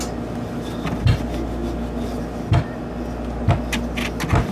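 Wooden rolling pin rolling out dough on a hard worktop: a few sharp knocks about a second apart, then a run of lighter clicks near the end.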